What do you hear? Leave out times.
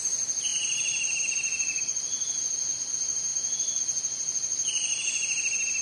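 Insects trilling in one steady high-pitched note.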